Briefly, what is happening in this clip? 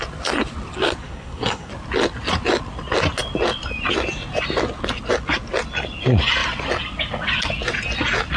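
Close-up chewing of crisp raw water spinach (morning glory) stems.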